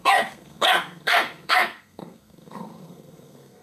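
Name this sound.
dog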